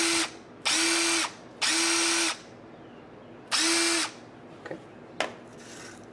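DeWalt DCF880 20-volt cordless half-inch impact wrench spinning free with no socket and no load, in four short trigger pulls of about half a second each, the last after a longer pause. Each pull is a steady motor whine with no hammering.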